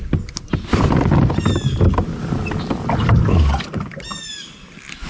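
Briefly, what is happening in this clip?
Handling noise in a sit-on-top fishing kayak.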